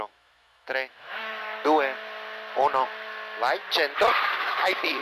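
Škoda rally car pulling away from the stage start and accelerating, its engine and road noise coming in about a second in and building, heard from inside the cockpit.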